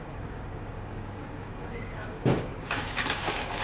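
A cardboard box of cornstarch set down on a kitchen counter with a single sharp knock about two and a half seconds in. Light clicks and rustling follow as hands work over a steel mixing bowl on a kitchen scale.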